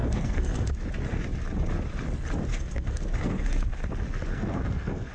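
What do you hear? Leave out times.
Mountain bike descending a rough, rocky trail at speed: wind buffeting the on-board camera microphone, tyres on loose gravel and stones, and many sharp clicks and rattles from the bike over the rough ground.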